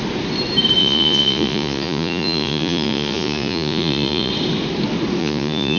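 Steady low rumble of a JR West 113 series electric train running away into the distance. Short, high, steady-pitched squealing tones come and go over it, several at once, loudest about half a second in.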